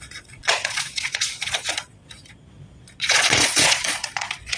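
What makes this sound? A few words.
plastic wrapper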